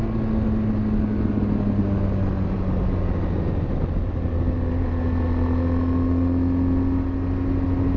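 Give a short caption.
BMW R1200GS boxer-twin motorcycle engine under way. Its pitch rises and falls several times as the rider accelerates and eases off, over a steady low rumble.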